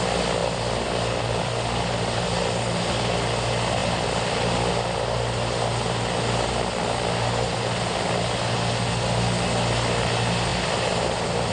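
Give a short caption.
MedFlight medical helicopter running steadily, an unbroken engine and rotor noise with a low hum.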